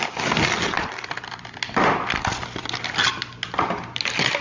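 A stiff plastic blister pack being pried open and torn off its cardboard card: a run of sharp crackles and snaps of the plastic, mixed with rustling.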